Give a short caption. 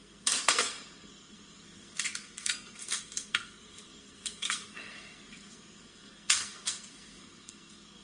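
Irregular clicks, taps and scrapes of a chef's knife and an onion against a plastic cutting board as the onion is peeled with the knife.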